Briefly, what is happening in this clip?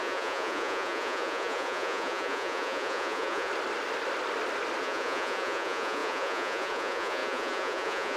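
A wide river flowing: a steady, even rush of moving water with no breaks.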